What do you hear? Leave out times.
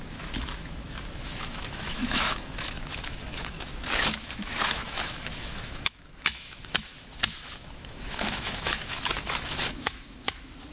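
Shallow stream water splashing and sloshing, with rustling brush and scraping, as a woven bamboo fish trap is handled and laid down in the water; a run of short, irregular noises.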